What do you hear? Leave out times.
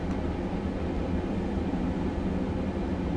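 Steady low rumbling background noise, even throughout, with no distinct knocks or other events.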